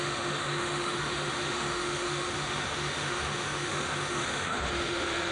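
Hot-water extraction carpet cleaning machine running while its wand works the carpet: a steady rush of suction with a fast low pulsing underneath, about four or five beats a second. There is a brief knock about four seconds in.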